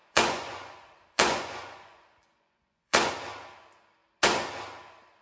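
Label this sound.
pistol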